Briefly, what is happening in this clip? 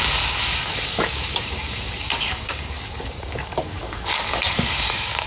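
Wet, blanched napa cabbage leaves being lifted from a pot of hot water with metal tongs and dropped into a plastic colander.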